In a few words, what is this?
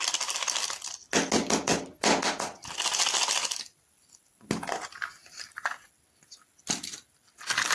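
plastic wrapper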